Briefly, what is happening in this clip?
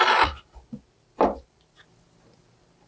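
Hard plastic and metal parts of a portable Sony TV knocking, clicking and rattling as the set is taken apart by hand and the cabinet is lifted off the chassis and set down on a wooden bench.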